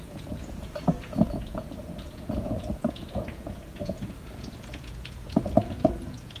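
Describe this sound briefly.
Garlic frying in hot oil in a frying pan, with irregular crackles, clicks and knocks throughout.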